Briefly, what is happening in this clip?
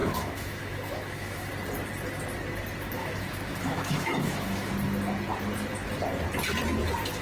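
Water trickling and sloshing as an aquarium gravel siphon draws water and debris out of the tank through a plastic hose, with a few sharper splashes.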